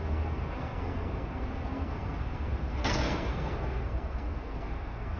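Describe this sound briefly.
Steady rumble of city street traffic.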